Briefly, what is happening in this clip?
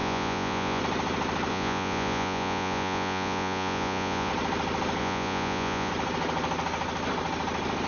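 Diesel engine running steadily, driving the hydraulic pump of a concrete hollow block machine.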